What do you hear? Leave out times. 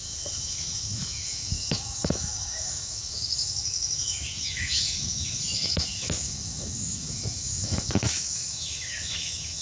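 Rural outdoor ambience.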